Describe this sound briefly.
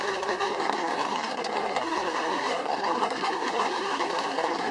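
Steady rushing noise of a passenger train running at speed, heard from just outside the coach: wheels rolling on the rails and air rushing past.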